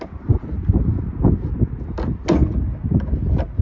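A few separate clicks and knocks from the tailgate latch of a 1993 BMW E34 wagon being worked by hand, the sharpest about two and a half seconds in. The latch is sticking and will not catch, so the tailgate does not close.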